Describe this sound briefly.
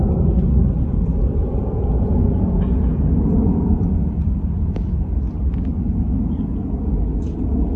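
Boeing 767-300ER jetliner's engines giving a low, steady rumble overhead, slowly fading as the aircraft flies away.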